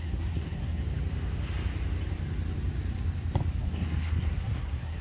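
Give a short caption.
Wind rumbling on the microphone outdoors.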